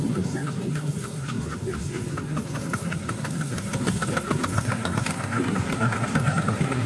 Amnerfield Railway, Amners Farm, Burghfield, UK - Miniature steam trains
This is the sound of the completely charming miniature railway at Amners Farm. A tiny bell signals for trains to go, and then miniature engines, waiting in the sidings, head off with a tiny toot-toot. The engines are powerful enough to power two little cars on which the public can sit, and the driver sits in front of the tiny train, shoveling tiny pieces of coal into the tiny fire that powers the tiny engine.
Reading, UK, 6 May 2017